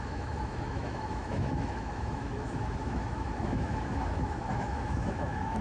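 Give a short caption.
Electric commuter train running at speed, heard from inside the passenger car.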